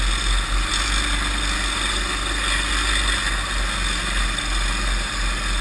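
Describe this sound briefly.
Snowblower engine running steadily in the distance.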